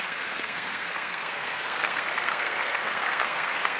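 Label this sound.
crowd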